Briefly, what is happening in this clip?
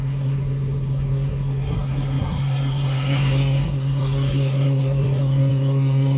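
Toro Revolution GrandStand 48-inch battery-electric stand-on mower running with its blades engaged: a steady electric hum with a hiss of cutting over it, getting louder as it comes close.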